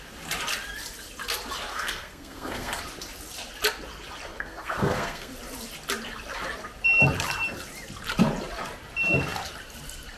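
Oars dipping and pulling through calm water beside a small rowing boat, with splashes and drips at irregular intervals.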